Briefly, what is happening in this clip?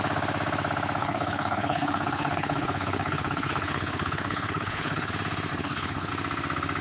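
An engine running steadily at a constant speed with a rapid, even chugging.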